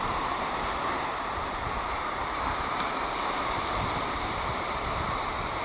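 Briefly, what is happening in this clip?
Small waves washing onto a sandy shore, with wind on the microphone.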